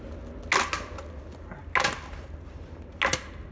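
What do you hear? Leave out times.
Dead conifer branches being snapped by hand for firewood.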